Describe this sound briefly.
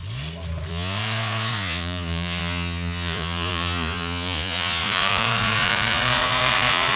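Off-road SUV's engine running low.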